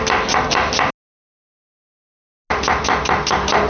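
Kitchen knife slicing a red onion into rings on a wooden cutting board, with quick even chops about four or five a second. The chopping breaks off for about a second and a half of dead silence, then resumes near the end.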